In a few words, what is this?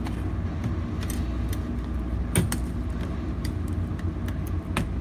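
laptop repair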